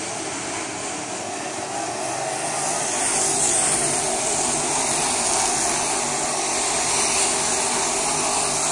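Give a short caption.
A pack of crate-engine dirt-track race cars running laps at speed, a continuous engine din.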